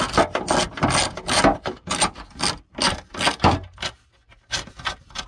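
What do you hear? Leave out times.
Ratchet wrench clicking in quick runs as it turns out a fender mounting bolt.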